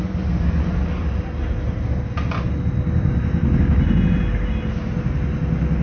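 Imitation of a JCB digger at work: a steady low engine-like rumble that swells a little about halfway through.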